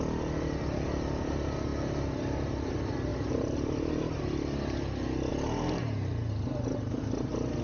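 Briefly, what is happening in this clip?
ATV engine running steadily while riding.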